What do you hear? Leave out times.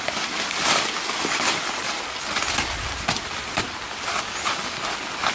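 A knife hacking at a banana plant's stem.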